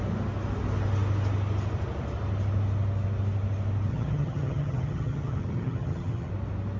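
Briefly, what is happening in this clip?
First Great Western InterCity 125 High Speed Train, a Class 43 diesel power car leading, rolling past along the platform.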